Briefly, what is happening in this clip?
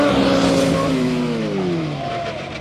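A motorcycle engine runs at a steady note.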